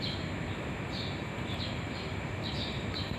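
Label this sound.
bird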